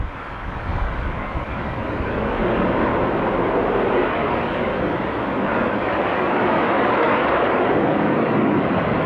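Jet fighter's engine at takeoff thrust as it lifts off and climbs away. It grows louder over the first few seconds and then stays loud.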